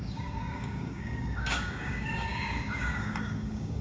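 A rooster crowing, drawn-out calls, with a sharp click about halfway through and a smaller one near the end.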